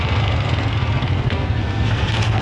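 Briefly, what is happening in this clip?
Several enduro dirt-bike engines running and revving as the motorcycles ride past one after another.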